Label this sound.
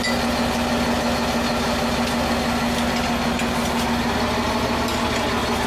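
engine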